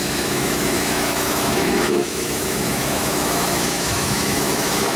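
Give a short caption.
Pressure washer running steadily: the machine's steady hum under the loud hiss of a high-pressure water jet blasting concrete stair treads.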